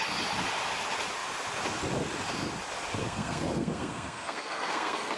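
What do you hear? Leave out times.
381 series electric limited-express train running by, its wheels clicking over the rail joints.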